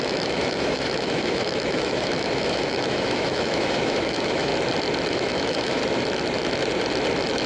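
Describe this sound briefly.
Buell 1125R motorcycle's 1125 cc V-twin engine running at a steady cruising speed, mixed with wind and road noise on the bike-mounted camera's microphone.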